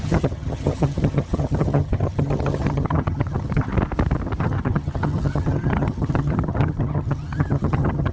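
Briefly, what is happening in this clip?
Wind buffeting the microphone of a motor boat under way at speed, over the steady hum of its engine and the rush of water along the hull.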